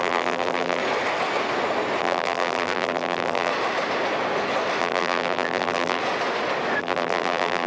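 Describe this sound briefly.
Freight trains passing close by.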